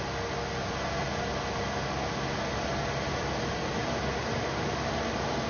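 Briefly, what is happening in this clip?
Ford Ranger's 3.0 L V6 started: after a few faint clicks.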